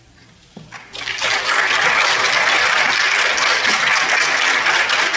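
Audience applauding: the clapping breaks out about half a second in and quickly builds to steady applause.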